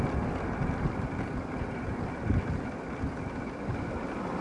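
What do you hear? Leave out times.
Steady road traffic noise from motor vehicles.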